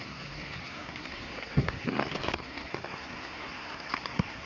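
Heavy rain pouring steadily, with scattered sharp ticks, a cluster of them about two seconds in.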